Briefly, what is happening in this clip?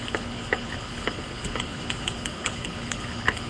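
Burning firewood crackling, with frequent sharp snaps and pops at irregular intervals over a steady hiss.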